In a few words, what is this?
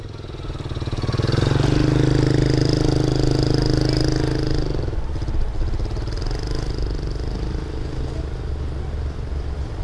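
vehicle engine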